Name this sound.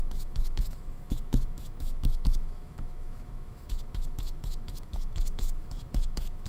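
paintbrush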